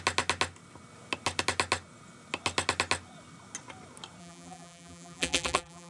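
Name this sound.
chisel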